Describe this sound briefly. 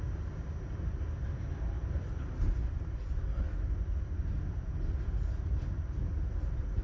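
New York City subway Q train car running, heard from inside: a steady low rumble of wheels on rail, with a faint high whine and a few sharp clicks from the track.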